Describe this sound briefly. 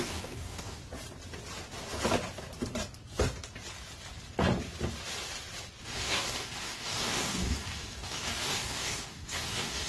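Clear plastic bags rustling and crinkling as items are unwrapped and lifted out of a cardboard box.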